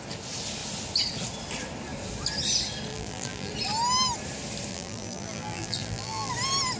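Baby monkey squeaking: one arched squeal about four seconds in, then a quick run of three or four shorter squeals near the end, over a steady low background hum.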